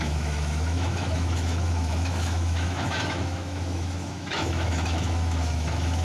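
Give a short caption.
Komatsu hydraulic excavator's diesel engine running under load.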